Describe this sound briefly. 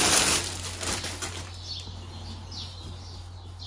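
Clear plastic packaging bag crinkling and rustling as it is pulled open and a folded garment is taken out.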